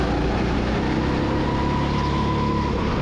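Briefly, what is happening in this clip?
Indoor go-kart's motor running under throttle, its pitch rising and falling through the lap, with tyres squealing briefly in several corners.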